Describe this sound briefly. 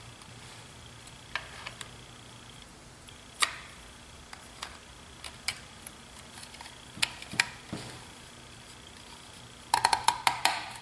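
Scattered clicks, taps and rustles of hands working small parts on a tabletop: a plastic USB plug housing, pliers and a flat cable being handled and set down.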